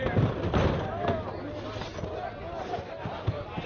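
Several people talking at once, less close than the main speakers, with one sharp knock a little under a second in.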